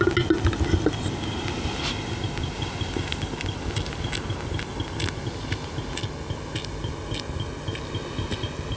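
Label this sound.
coffee dripper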